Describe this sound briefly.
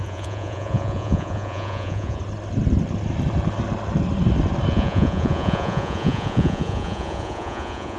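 Military helicopter flying at a distance: a steady low rotor drone.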